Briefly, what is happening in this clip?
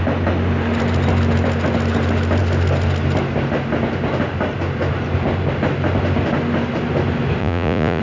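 Diesel train running past on the line: a steady engine drone under a fast, continuous clickety-clack of wheels over the rails.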